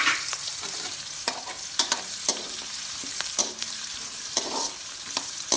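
Sliced onions, curry leaves and red chillies sizzling in hot oil in a metal wok as a tempering. A metal spatula scrapes and clinks against the pan a dozen or so times at irregular moments as they are stirred.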